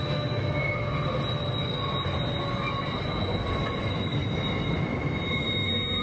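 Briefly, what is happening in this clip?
Streamliner diesel locomotives pass close by under load, climbing a grade with their engines throbbing.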